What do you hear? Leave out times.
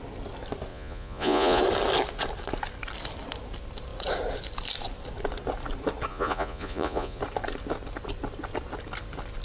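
Shell of a whole sauced shrimp cracking and crackling as it is broken apart and peeled by hand.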